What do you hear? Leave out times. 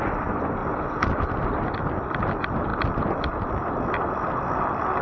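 Steady wind rush on the microphone over the rolling noise of a fat-tire e-bike riding along an asphalt road.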